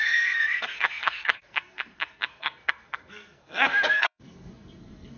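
A man laughing hard: a drawn-out high note first, then a quick run of 'ha's at about four a second, and a last louder burst near the end.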